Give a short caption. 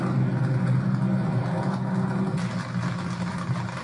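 A steady, low engine drone that runs unbroken throughout.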